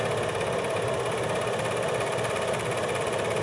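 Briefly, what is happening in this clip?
Film projector running, a steady mechanical whir and clatter that does not change when the scenes change.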